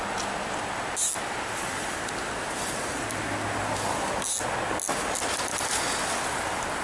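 Water splashing at the canal surface: a short splash about a second in, two more around four and a half and five seconds, then a quick flurry of small splashes just before six seconds, over a steady background rush.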